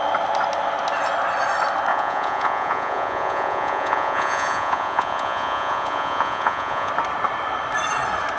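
HO-scale model coal train cars and caboose rolling along metal track: a steady running noise with irregular sharp clicks as the wheels cross rail joints.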